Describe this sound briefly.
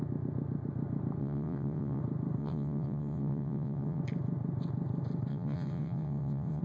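Subaru Legacy GT's turbocharged 2.5-litre flat-four, stage 2 tuned, through a custom single-exit exhaust: revved in a series of quick throttle blips, with a few sharp cracks as the revs drop.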